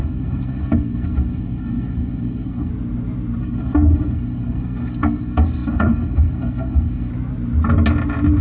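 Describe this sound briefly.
Kart cross buggy's engine idling steadily.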